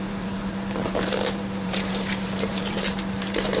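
Metal costume earrings on cardboard display cards being handled, clinking and jingling in scattered light clicks and short rattles over a faint steady hum.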